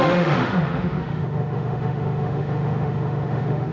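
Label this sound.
car engine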